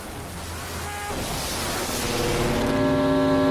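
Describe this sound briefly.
A low hum.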